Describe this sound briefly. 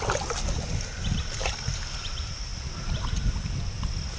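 Muddy paddy water sloshing and trickling as a person wades and moves about in it, with scattered small knocks and splashes over a low rumble.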